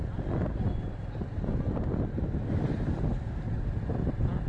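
Strong wind buffeting the microphone: a loud, uneven low rumble that swells and dips throughout.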